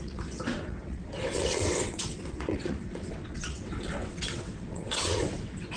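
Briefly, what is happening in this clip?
Chopsticks and spoons clinking and scraping against ceramic bowls, with chewing, during a meal: scattered light clicks.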